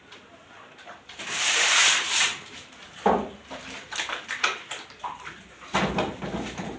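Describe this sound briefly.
Wet plaster of Paris being pressed and smeared by hand onto the wire mesh of a false ceiling, heard as irregular scraping rubs.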